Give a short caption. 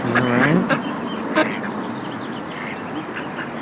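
Ducks quacking.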